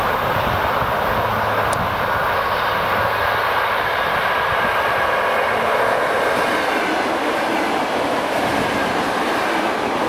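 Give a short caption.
ED4M electric multiple unit passing close by at speed: a steady rush of steel wheels on the rails, with clicks as the wheels cross rail joints.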